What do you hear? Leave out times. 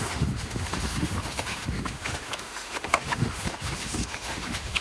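Friesian horses and a person walking across wet grass pasture: irregular soft footfalls and scuffs on the sodden turf, over a fluctuating low rumble.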